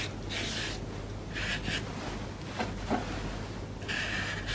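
Large flat watercolour brush stroked back and forth over wet watercolour paper: a faint hissing, brushing sound in several short strokes with brief pauses between.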